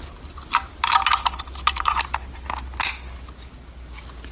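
Scattered light clicks and taps of hard plastic being handled: a tablet's power brick and its plastic packaging tray. The sharpest click comes about three seconds in.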